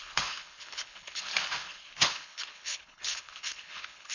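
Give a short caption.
Sharp wooden knocks as a long pole is jammed and struck against a palm tree.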